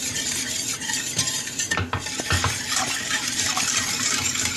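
Wire whisk beating milk pudding as it cooks in a stainless steel pot: a steady swishing, with a few light clicks of the whisk against the pot.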